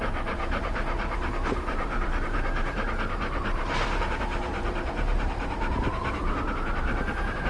Dikkaldırım Mahallesi, Büklüm Cd., Osmangazi/Bursa, Turkey - Garden
sounds from the garden and street around all mixed up: dog drinking water, recycle truck press sound, ambulance sirens and sounds from kitchen